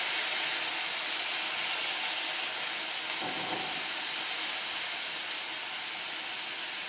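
Chicken broth poured from a carton into a hot skillet, hissing and sizzling into steam as it hits the pan, easing off slowly.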